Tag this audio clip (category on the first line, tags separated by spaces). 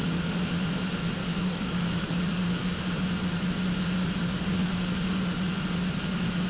Soundscapes > Nature
alice-holt-forest field-recording meadow natural-soundscape soundscape